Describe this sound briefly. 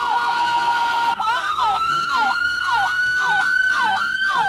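Whelen 295SDA1 dual-tone 200-watt siren driving an SA314 speaker, sounding two tones at once.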